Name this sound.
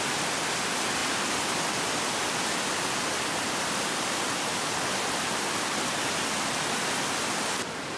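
running water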